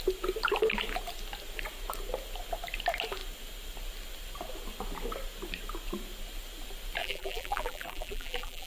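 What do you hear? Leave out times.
Wet liquid sounds.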